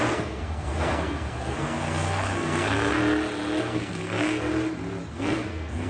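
Monster truck engine revving up and down several times in loud throttle surges as the truck drives around a muddy arena track.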